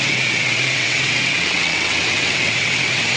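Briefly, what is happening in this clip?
A machine running steadily: a loud, even hiss with a low hum beneath it.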